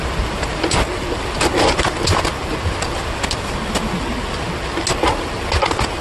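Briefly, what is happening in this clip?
Wooden jigsaw puzzle pieces clicking and clattering as hands sort and slide them across a table, in irregular clusters of light taps.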